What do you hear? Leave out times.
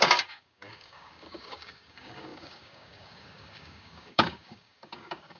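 Plastic interior trim panel of a Suzuki Celerio's trunk being pried loose with a plastic trim removal tool: a handful of sharp clicks and knocks as its clips pop and the panel moves.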